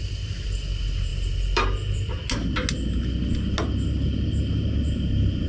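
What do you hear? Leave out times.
Two-burner propane camp stove being lit: the gas comes on with a steady hiss, and a few sharp clicks sound as the burner catches, after which it burns on with a steady hiss.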